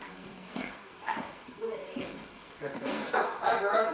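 Indistinct conversational voices in a bare, unfinished room, quieter at first and louder about three seconds in.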